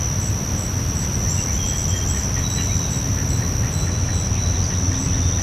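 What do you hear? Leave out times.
Steady high-pitched insect drone held at one pitch throughout.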